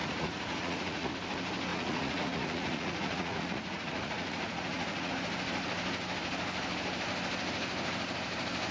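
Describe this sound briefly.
Kue-Ken rock crushing plant running: crushers, vibrating screen and belt conveyors make a loud, steady, dense rattle, with crushed gravel pouring off a conveyor onto a stockpile.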